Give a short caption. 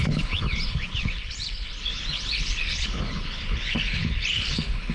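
Small birds chirping and twittering in many short, quick calls.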